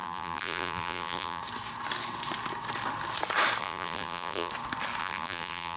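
Plastic shrink wrap being torn and peeled off a factory-sealed DVD case, crinkling throughout with a few sharper crackles.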